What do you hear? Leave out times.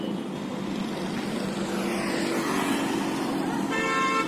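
Road traffic going by steadily.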